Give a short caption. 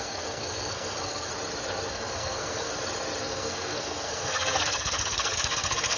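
Pillar drill press running, its twist bit cutting through a forged metal part held in a drill vise: a steady machine noise.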